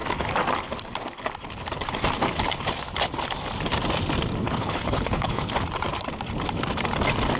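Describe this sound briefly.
Mountain bike descending fast over a rocky dirt trail: tyres crunching over stones and the bike clattering and rattling, a dense run of small knocks and impacts.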